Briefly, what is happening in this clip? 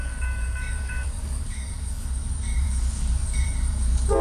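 Approaching diesel freight train led by CSX locomotive 432, rumbling low, sounding its air horn.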